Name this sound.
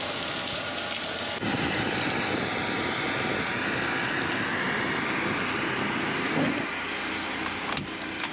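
rain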